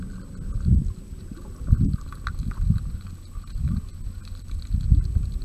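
Muffled underwater sound of water moving around the camera as it is carried through the water: low surges about once a second over a steady low rumble, with faint scattered clicks.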